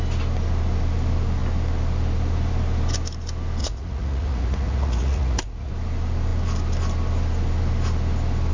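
A loud steady low hum, with a few sharp clicks of a plastic measuring spoon knocking against a plastic jar as clay powder is scooped and sprinkled; the loudest click comes a little past halfway.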